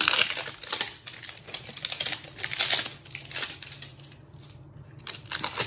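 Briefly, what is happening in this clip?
Plastic shrink-wrap on a cardboard box being slit with a knife and peeled off by hand: irregular crinkling and crackling of the film in bursts, with light clicks and scrapes of the blade and fingers on the box.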